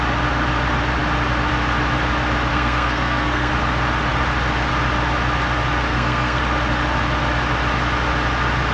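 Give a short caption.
Heavy engines running steadily as a Putzmeister trailer concrete pump works with a ready-mix truck feeding its hopper. It is a constant drone with a steady hum and no separate strokes or pauses.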